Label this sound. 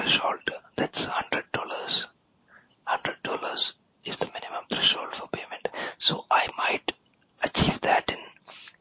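whispering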